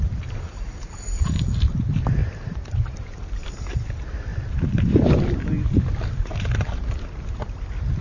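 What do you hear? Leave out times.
Wind buffeting the microphone.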